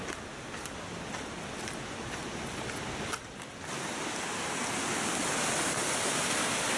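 Rushing water of a mountain stream's cascades: a steady hiss that grows louder through the second half. Faint regular footsteps in the first half.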